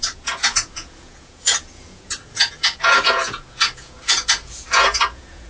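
Irregular light clicks and taps of a hand tool working the M5 bolts that hold the CNC gantry together as they are tightened, some coming in quick runs.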